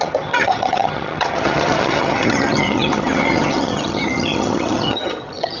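Jackdaw at an upturned cup on a plastic garden table: a quick run of sharp knocks and taps in the first second and a half, then about three seconds of rustling that fades out. Small birds chirp thinly in the background.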